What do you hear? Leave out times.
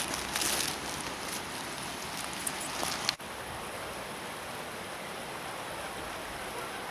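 Creek water running steadily, an even rushing hiss.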